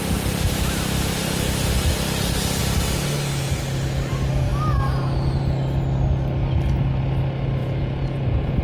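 Air pump inflating the inflatable tent: a steady motor hum with a loud rush of air. About three and a half seconds in, the rush of air fades and the hum drops in pitch as the tent nears full inflation, and the pump keeps running at the lower pitch.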